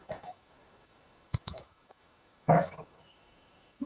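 A few faint, sharp clicks, with one louder knock about two-thirds of the way in.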